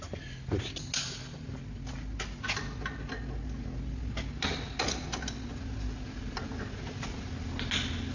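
Hand tools clinking and knocking on metal while an air-cooled VW Beetle engine is taken apart: scattered sharp metallic clicks at irregular intervals, the loudest about a second in, a pair about four and a half seconds in and another near the end.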